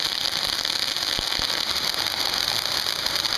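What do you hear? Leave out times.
Eleven TNT Star Voyager ground fountains burning together.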